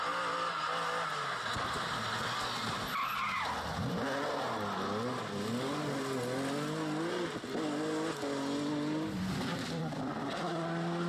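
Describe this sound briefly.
Several rally car engines revving hard, the pitch climbing through the gears and dropping sharply as the drivers lift off and brake, one car after another.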